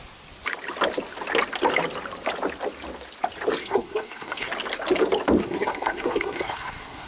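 Canoe paddling: irregular splashes and drips of the paddle working the water, with one sharper knock about five seconds in.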